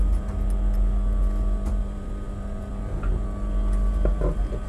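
Industrial sewing machine running steadily as it stitches a zip onto blouse fabric, a continuous low motor hum.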